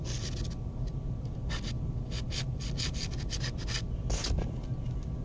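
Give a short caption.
Light scratching and rubbing from hands handling things, in short scattered strokes.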